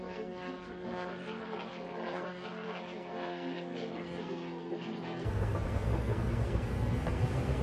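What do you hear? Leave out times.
Single-engine aerobatic propeller plane's engine and propeller droning steadily in flight.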